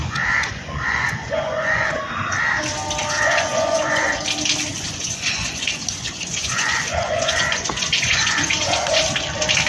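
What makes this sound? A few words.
crow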